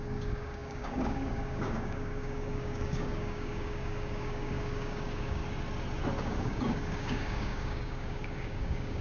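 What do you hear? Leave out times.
A vehicle engine idling steadily.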